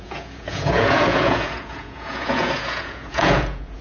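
Barn quilt boards slid across a wooden tabletop: two rubbing scrapes, then a single knock near the end as a board is set down.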